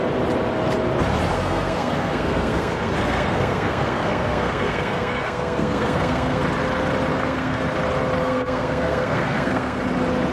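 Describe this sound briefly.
Steady, loud outdoor crowd noise around a car, with the car's engine running as it moves off.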